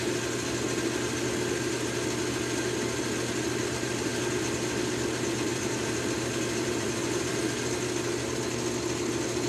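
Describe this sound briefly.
Metal lathe running steadily with a constant mechanical hum, taking a cutting pass to bore out a pulley's hub.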